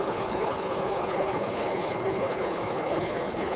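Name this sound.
turboprop engine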